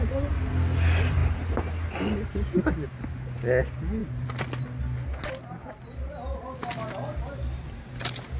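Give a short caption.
Coconut-palm leaf rustling and crackling between the fingers as it is rolled into a straw cigarette, with scattered sharp crackles over a low rumble.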